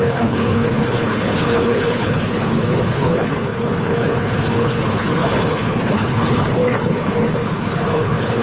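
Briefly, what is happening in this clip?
Diesel engine of a Hitachi Zaxis 210F amphibious excavator running steadily, with a few sharp knocks.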